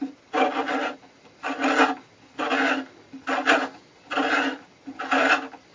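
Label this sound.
reamer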